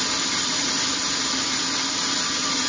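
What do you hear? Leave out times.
Band sawmill with a rail-mounted log carriage running steadily, its blade sawing lengthwise through a squared log.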